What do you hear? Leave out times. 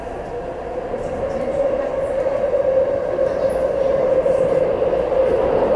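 Taipei Metro C371 train heard from inside the passenger car as it pulls away from a station and gathers speed into the tunnel. The running noise grows steadily louder, carrying a steady mid-pitched hum.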